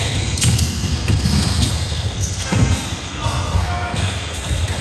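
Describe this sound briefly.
A basketball bouncing on a hardwood court in a large, echoing gym, with players calling out during play.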